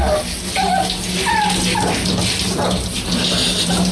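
Small dog whimpering in several short falling whines, the loudest right at the start, while water from a handheld sprayer runs over it. A steady low hum runs underneath.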